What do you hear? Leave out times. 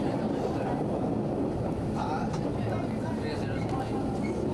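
Steady running noise of a CP 9500-series metre-gauge diesel railcar heard from its front cab: engine drone and wheels on the rails, continuous and even.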